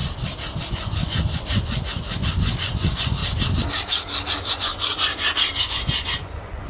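TBS Boar knife with a Scandinavian grind stroked rapidly back and forth on a flat sharpening stone, several strokes a second, stopping about six seconds in. The second side of the blade is being ground to raise a burr.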